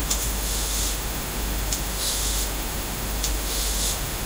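Mercator K55K folding knife blade drawn through the medium-grit upper V-slot of a two-stage pull-through sharpener, three strokes about a second and a half apart. Each stroke starts with a light tick as the blade enters the slot and goes on as a short, high scraping rasp.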